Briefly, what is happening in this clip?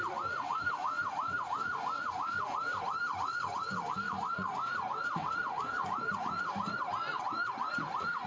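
Ambulance siren in a fast yelp.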